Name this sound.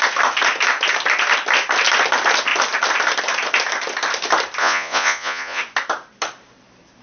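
applause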